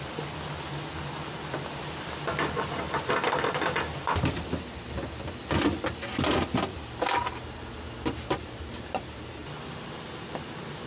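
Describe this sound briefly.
A large plastic food-storage container and its lid being handled in a refrigerator: a run of knocks and clicks.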